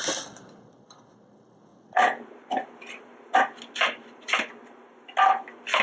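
Kitchen knife chopping a yellow onion on a cutting board: about seven sharp, irregular strokes, starting about two seconds in.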